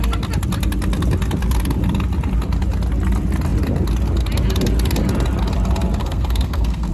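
Steady, loud low engine rumble.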